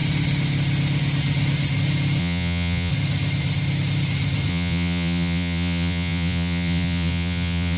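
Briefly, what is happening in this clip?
Jawa 500 OHC motorcycle engine, with a bevel-shaft-driven overhead camshaft, idling steadily.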